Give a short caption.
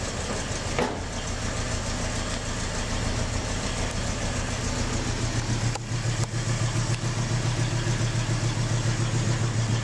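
1971 Plymouth Cricket's four-cylinder engine idling steadily while warming up after a cold start.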